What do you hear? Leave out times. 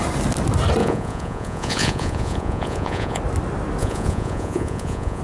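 Smouldering dry grass tinder crackling and rustling as it is handled and packed into a tin box with sticks.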